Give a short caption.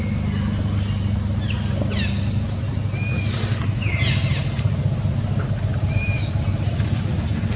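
Outdoor ambience: short, high chirping calls scattered throughout over a steady low hum.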